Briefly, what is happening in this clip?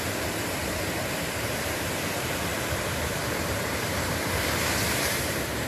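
Ocean surf breaking on a sandy beach: a steady, continuous wash of waves, swelling a few times as bigger waves break.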